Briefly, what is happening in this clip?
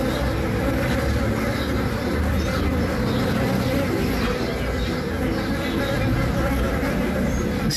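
Mandaçaia stingless bee drones buzzing as they fly close around a queen on the ground, drawn by her scent. The hum is steady and swells now and then.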